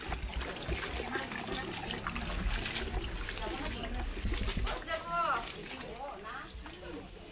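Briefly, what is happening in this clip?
A steady, high-pitched chorus of crickets carries on throughout. Over it, water sloshes and splashes as hands stir and rinse slices in a plastic bucket.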